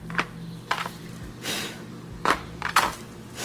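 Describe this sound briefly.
Crumpled plastic bags crinkling and a cardboard tray being handled, with several sharp clicks and knocks as small painted knobs are picked up and set down on the cardboard.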